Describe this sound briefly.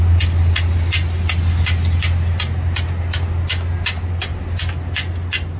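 Flat copper bar drawn down across the edge of a chert biface preform to bevel it.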